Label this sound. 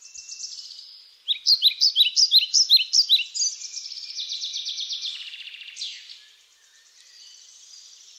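bird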